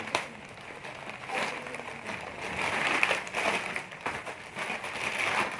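Plastic courier mailer bag crinkling and rustling as it is cut with scissors and pulled open, with a few short sharp snips.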